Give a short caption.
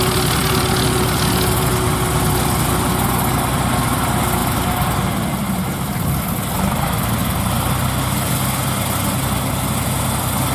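Deutz D5006 tractor's air-cooled three-cylinder diesel running steadily with its bonnet off, driving a round straw baler.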